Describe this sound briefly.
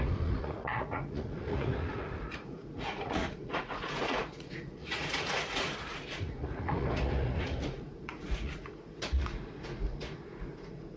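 Scattered clicks, knocks and scraping of a screwdriver working inside a metal microphone body, trying to force out a stuck screw.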